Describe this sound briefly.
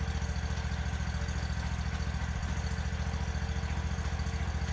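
Riding lawn mower's engine idling steadily, with an even, unbroken hum.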